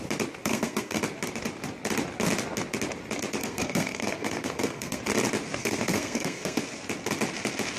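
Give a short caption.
Fireworks display: an unbroken, dense run of bangs and crackles as many rockets and shells go off in quick succession.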